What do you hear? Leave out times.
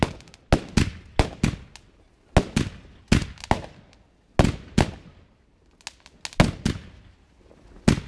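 Consumer fireworks battery firing aerial shots one after another.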